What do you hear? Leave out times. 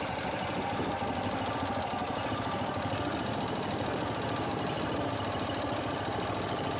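Freshly reassembled Lifan 20 hp small petrol engine, just started for the first time after the rebuild, running steadily.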